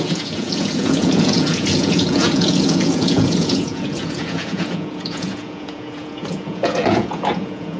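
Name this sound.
water tap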